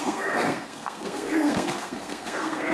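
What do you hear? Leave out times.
Staged martial-arts fight: sharp vocal grunts and shouts from the fighters, with a few thuds and scuffs of strikes and feet on the floor.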